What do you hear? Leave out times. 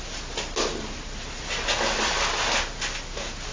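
Double-edge safety razor with a Laser Ultra blade scraping through lathered stubble in short, irregular strokes, with small clicks and knocks between them.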